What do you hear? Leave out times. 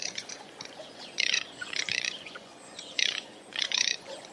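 Garganey calling.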